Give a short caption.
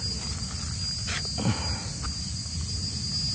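Steady high-pitched chirring of insects, over a low rumble.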